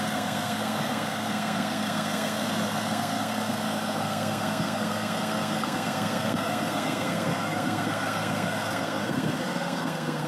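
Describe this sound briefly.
Caterpillar 120M motor grader's diesel engine running steadily as it moves along grading gravel with its blade down.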